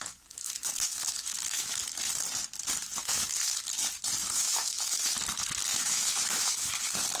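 Clear plastic shrink wrap crinkling and crackling as it is torn and peeled off a Blu-ray case by hand and bunched up, with a brief pause about half a second in.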